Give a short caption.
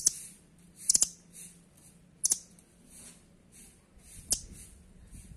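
Blue nuthatch (rambatan doraemon) calling.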